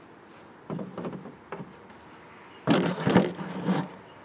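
Handling noise: scrapes and knocks of a white plastic bucket and its PVC drain elbow being moved and fitted, in two short bouts, the louder one about three seconds in.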